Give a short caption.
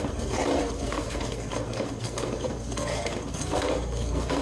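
A metal ladle stirring melting butter in a metal pan, scraping and clinking against the pan's sides and bottom, with frequent sharp clicks.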